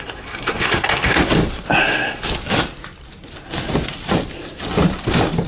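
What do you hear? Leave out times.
Rustling and small irregular knocks of things being handled and moved about on a wooden ledge while someone searches for a piece of wood.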